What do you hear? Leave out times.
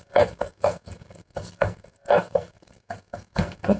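A thin spoon stirring and mashing flaked tuna in a white bowl, knocking and clicking against the bowl in quick, irregular strokes.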